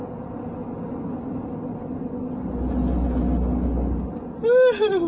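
Steady road and engine noise inside a moving car's cabin, with a low rumble swelling for a second or so midway. Near the end comes a short, loud, falling vocal exclamation.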